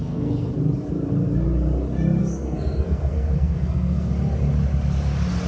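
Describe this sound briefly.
A motor vehicle engine running with a steady low rumble.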